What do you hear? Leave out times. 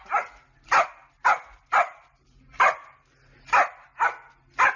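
Dog barking at a parrot: about nine short, sharp barks, several coming in quick pairs.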